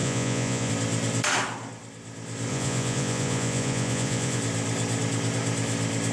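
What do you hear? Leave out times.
A motor running steadily with an even, rapid mechanical pulse over a constant hum.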